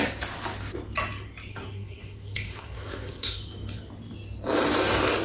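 Chewing with a few soft clicks of chopsticks against a glass bowl, then a loud slurp of rice noodles lasting about a second, starting about four and a half seconds in.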